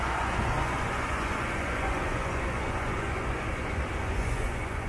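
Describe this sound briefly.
Steady running rumble of a slow-moving train, heard from inside an open-windowed observation car as it rolls along a station platform.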